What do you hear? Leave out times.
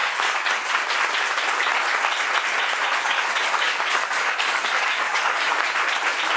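A roomful of people applauding.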